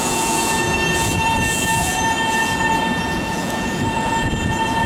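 Taiwan Railway EMU700 electric multiple unit rolling along the platform as it arrives, with steady rumbling rail noise and a steady high-pitched whine that sets in at the start.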